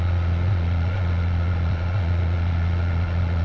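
Kawasaki Ninja 1000SX's inline-four engine idling steadily just after being started, at about 1,500 rpm.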